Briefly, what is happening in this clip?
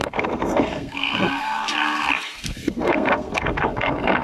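Cape buffalo bellowing in distress while lions hold it down by the muzzle.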